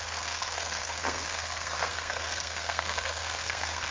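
Chicken breast pieces and a lump of butter sizzling in a hot frying pan, with a few light clicks of a spatula against the pan. A steady low hum runs underneath.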